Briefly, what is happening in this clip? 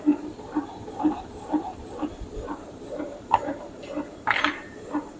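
Homemade 1:8 scale, 7¼-inch gauge live steam locomotive running on compressed air instead of steam.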